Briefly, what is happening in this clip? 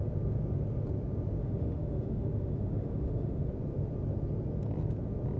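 Steady low rumble of a jet airliner's cabin noise in flight.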